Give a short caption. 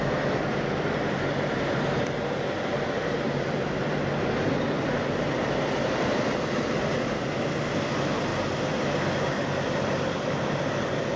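Diesel semi-truck engines idling, a steady, even rumble with a constant low hum.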